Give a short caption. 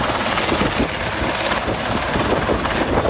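Loud, steady rotor noise from military helicopters: an Atlas Oryx medium transport helicopter hovering low and a Rooivalk attack helicopter flying overhead, their rotor beat mixed with turbine noise.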